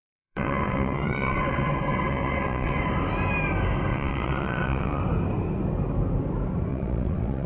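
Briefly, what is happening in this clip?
A few short, scattered cat meows from domestic cats over a steady low background hum.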